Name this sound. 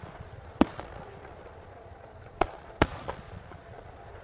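fireworks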